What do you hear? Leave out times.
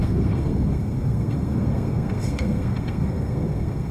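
Passenger train running at speed, heard from inside the carriage: a steady low rumble of wheels on rail.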